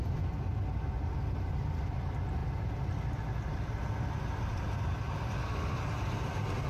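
Volkswagen Delivery 8.160 truck's diesel engine and road noise heard from inside the cab while cruising on the highway: a steady low drone.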